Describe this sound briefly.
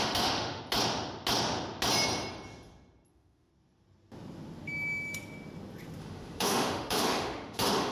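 Pistol fired in quick strings of shots with short pauses between strings. Each report echoes off the walls of an indoor range.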